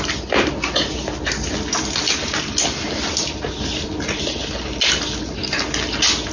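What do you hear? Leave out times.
Mouth sounds of eating meat off the bone by hand: soft chewing and sucking with scattered lip smacks.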